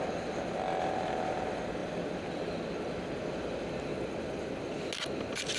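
Steady hum of idling work-truck engines and street noise, with a quick run of sharp clicks and knocks about five seconds in.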